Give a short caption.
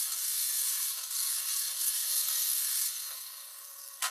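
Angle grinder with a wire wheel brushing steel, scouring the slag off stick-welded tacks where a round steel column meets its base plate.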